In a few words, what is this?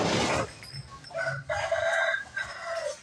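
rooster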